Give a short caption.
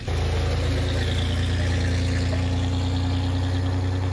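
A full-size camper van's engine running as the van drives along a gravel road, a steady low hum with two sudden jumps in loudness.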